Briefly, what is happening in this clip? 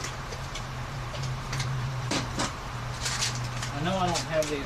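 Small metal hardware being handled on a workbench: scattered light clicks and clinks.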